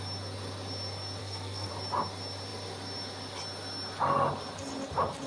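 CNC flatbed cardboard cutting machine running over a corrugated sheet: a steady hum with a thin high whine, broken by short louder bursts about two seconds in and again near four and a half seconds as the cutting head works.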